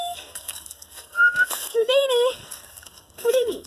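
A girl's voice making short wordless calls and coos to a pet dog, with a brief high whistle about one and a half seconds in.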